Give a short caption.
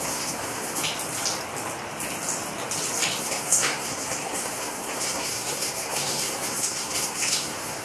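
Heavy rain falling on pavement and rooftops: a steady hiss with frequent sharp ticks of nearby drops striking.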